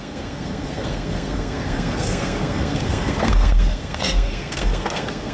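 A karate gi snapping sharply, with heavy foot stamps on the mat, as a kata's techniques are struck, over the steady murmur of a large hall. The strikes come in a burst of several about halfway through, the first being the loudest.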